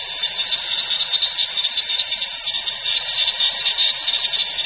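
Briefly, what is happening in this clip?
Brazing torch flame hissing steadily as it heats a copper joint at a refrigerant filter-drier.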